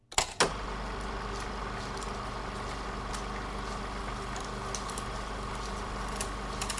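Stylus set down on a vinyl record: two sharp clicks, then a steady low hum and hiss of surface noise with scattered faint crackles.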